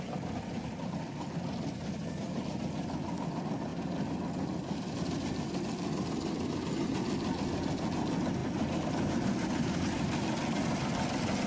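Rice combine harvester's engine running steadily, growing louder as the machine comes closer.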